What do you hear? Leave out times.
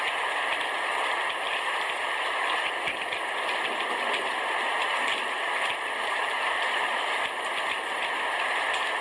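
Heavy rain shower falling steadily on a roof, a dense, even patter.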